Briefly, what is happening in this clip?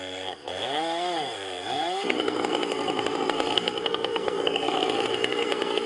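Gas chainsaw cutting into a maple trunk to fell it. The engine pitch rises and falls as the chain bites into the wood and frees.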